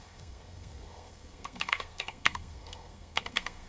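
Computer keyboard typing: two short bursts of keystrokes, the first starting about one and a half seconds in and a second shorter one near the end.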